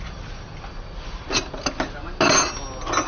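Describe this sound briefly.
Metal hand tools clinking and clanking against each other and the truck's engine parts.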